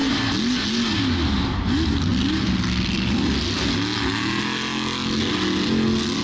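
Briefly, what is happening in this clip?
Off-road racing truck engines at high revs.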